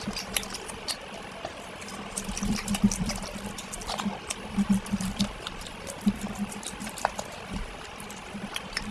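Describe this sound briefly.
Close-miked wet eating sounds from mutton curry and rice eaten by hand: chewing and lip smacking, a steady run of small sticky clicks and squelches, with low mouth sounds coming in short bursts.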